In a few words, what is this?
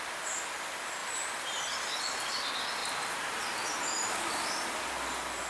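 songbird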